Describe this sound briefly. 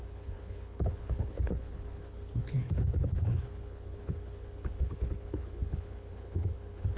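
Computer keyboard typing: irregular key clicks with dull thumps, over a faint steady hum.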